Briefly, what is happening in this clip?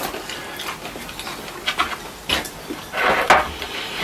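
Close-up eating sounds: chopsticks clicking against plates and bowls, with several short bursts of slurping and chewing of noodles and rice.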